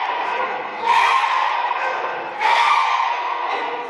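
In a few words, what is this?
children shouting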